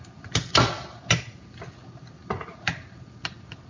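About half a dozen sharp, irregular plastic clicks and clacks, the loudest within the first second: an orange screwdriver working against a computer mouse's plastic shell as it is pried open.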